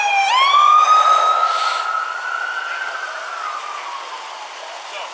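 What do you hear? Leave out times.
Police siren wailing, its pitch rising and falling slowly.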